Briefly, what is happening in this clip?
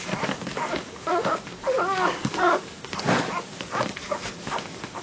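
Week-old poodle puppies nursing: soft suckling and smacking clicks throughout.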